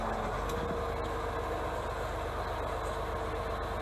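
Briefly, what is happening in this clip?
Diesel engine of an Atlas 1602 wheeled excavator running as the machine drives slowly.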